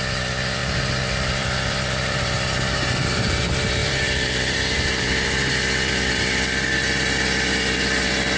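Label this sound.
engine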